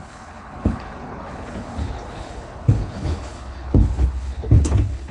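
Footsteps climbing old wooden stairs: dull thuds about once a second.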